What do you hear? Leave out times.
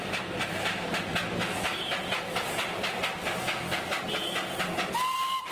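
Darjeeling Himalayan Railway 0-4-0 saddle-tank steam locomotive working, its exhaust beating rapidly and evenly.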